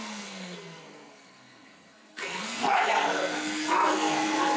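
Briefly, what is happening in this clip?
Vacuum cleaner switched off, its motor winding down with a falling hum to near quiet.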